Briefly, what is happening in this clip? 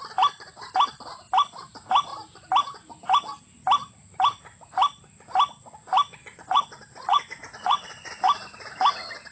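Recorded watercock call played on a loop from a small speaker as a lure.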